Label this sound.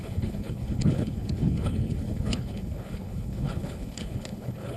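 wind noise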